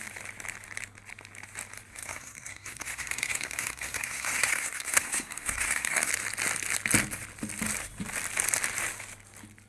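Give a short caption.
Plastic packaging crinkling and crackling as it is handled: a plastic mailer bag opened and bubble wrap pulled off a boxed perfume bottle, with irregular sharp crackles throughout.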